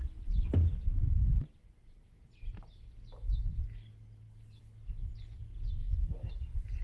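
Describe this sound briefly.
Wind rumbling on the microphone.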